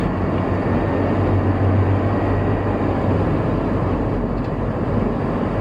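Steady engine and road noise of a vehicle being driven: a low hum under an even rush.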